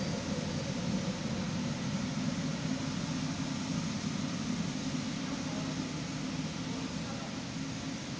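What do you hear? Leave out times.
Bandknife foam splitting machine with a vacuum conveyor belt running.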